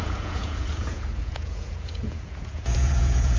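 A low steady rumble, which gets louder a little after two and a half seconds in.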